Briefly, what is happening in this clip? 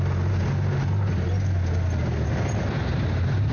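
Jeepney's diesel engine running with a steady low drone, heard from inside the passenger cabin.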